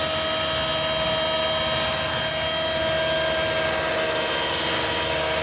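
Radio-controlled model helicopter running, a loud, steady, high-pitched whine.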